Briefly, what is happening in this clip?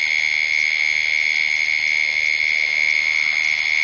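Steady night chorus of calling insects and frogs, a continuous high-pitched trilling that holds one pitch.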